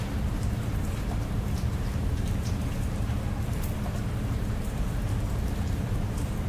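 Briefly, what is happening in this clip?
Steady rain falling on wet pavement and hard surfaces, with many scattered close drops ticking. A steady low hum runs underneath.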